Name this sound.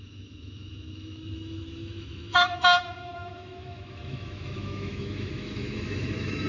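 train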